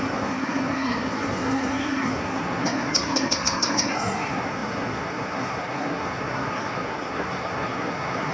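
A bird gives a quick run of six short, high chirps about two and a half seconds in, with a few fainter chirps just before. Underneath is a steady outdoor background hiss with a faint low hum.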